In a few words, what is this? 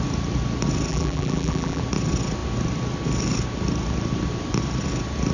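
cat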